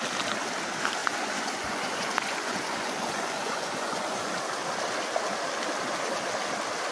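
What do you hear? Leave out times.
A shallow creek flowing over rocks and gravel: a steady, even sound of running water.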